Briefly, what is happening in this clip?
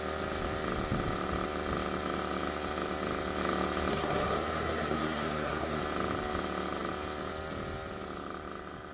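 The freshly rebuilt 29cc two-stroke engine of an HPI Baja 5T RC truck, fitted with a tuned pipe, idling just after starting, run to heat-cycle the new piston, ring and cylinder.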